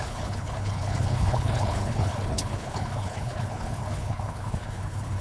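Boat motor running steadily at low speed, a low even hum, with one brief click about two and a half seconds in.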